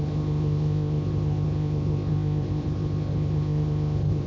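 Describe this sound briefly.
Winner Escape ski boat's engine running at a steady towing speed, one constant drone that holds its pitch throughout.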